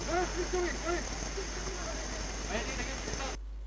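Waterfall water splashing as a steady hiss, with a person's voice in short, quickly repeated syllables over it, most in the first second. It cuts off suddenly just before the end, leaving only a low hum.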